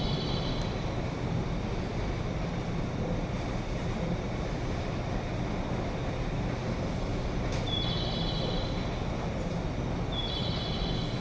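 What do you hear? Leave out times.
Steady low hum of a stationary JR 201-series electric train waiting to depart, its equipment running with no motion. A short high chirping tone sounds in pairs a few times over it.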